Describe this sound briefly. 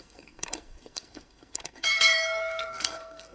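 Close-miked chewing and crunching of a breaded fried chicken drumstick coated in cheddar cheese sauce: steady wet chewing clicks.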